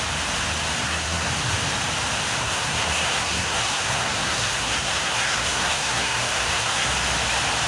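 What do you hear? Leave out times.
Steady, even outdoor background hiss, with a faint low rumble coming and going underneath.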